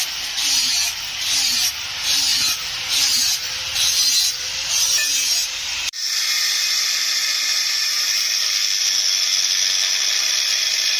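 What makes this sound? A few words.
metalworking tools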